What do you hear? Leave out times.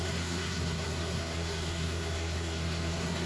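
Hyundai Elantra's 1.6-litre turbocharged four-cylinder GDI engine running steadily at held raised revs, about 2,500–3,000 rpm, while Seafoam cleaner is fed into the throttle body to clean the intake valves. It is heard first from the cabin.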